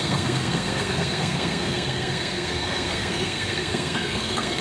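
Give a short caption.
Freight train of open-top hopper cars rolling past at a steady speed: a continuous rumble of steel wheels on rail, with a thin, steady high squeal riding over it.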